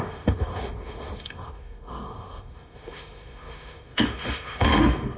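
Steel shovel being shifted about in a bench vise: a sharp click at the start, then two heavy clunks about four and five seconds in, the second the loudest.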